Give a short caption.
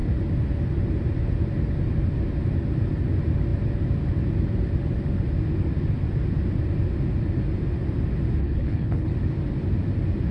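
Cabin noise inside a Boeing 787-8 airliner in flight: a steady deep rumble of airflow and engines.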